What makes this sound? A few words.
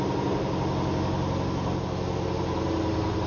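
car engine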